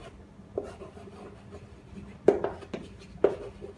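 Chalk writing on a chalkboard: short scratching strokes with sharp taps as the chalk meets the board, the loudest two about two and a half and three and a half seconds in.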